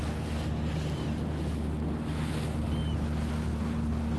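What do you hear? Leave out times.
Motorboat engine running steadily under way, a constant low hum, with wind buffeting the microphone and water rushing and splashing past the hull.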